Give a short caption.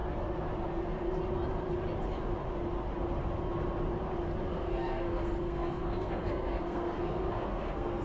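Automated airport people-mover train accelerating after departure.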